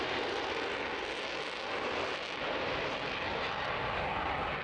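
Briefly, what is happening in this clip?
Fighter jet flying past.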